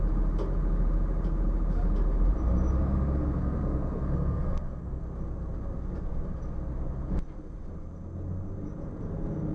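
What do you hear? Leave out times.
The Cummins ISC straight-six diesel of a 2002 Blue Bird CS bus, heard from inside the passenger cabin as it runs. Its note steps up and down several times, with a few sharp clicks and rattles.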